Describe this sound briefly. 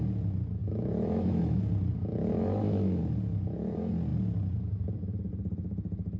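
Yamaha XSR155's single-cylinder engine through an SC Project aftermarket exhaust fitted with a strainer-type dB killer.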